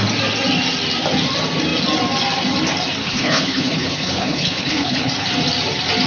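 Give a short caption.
Coconut milk simmering in a wide pan: a steady bubbling hiss, with a few soft plops as cut long beans are dropped in.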